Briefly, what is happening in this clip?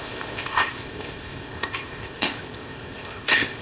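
Metal utensil clinking and scraping against a wok and plate while braised soft-shell turtles are dished out.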